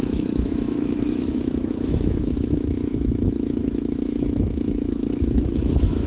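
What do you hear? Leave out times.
Gasoline engine of a large radio-controlled model airplane in flight.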